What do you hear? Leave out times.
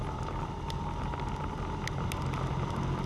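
ATV or side-by-side engine running at a steady pitch under load while climbing a rocky dirt trail, with a steady whine over the engine note. Scattered sharp clicks and knocks run through it.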